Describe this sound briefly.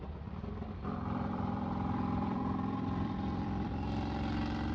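Vincent 1000cc V-twin motorcycle engine running through its open straight-through exhaust, heard from the saddle.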